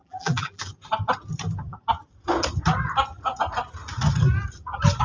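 Chickens clucking in short, irregular calls, with scattered sharp knocks; the sound cuts off suddenly near the end.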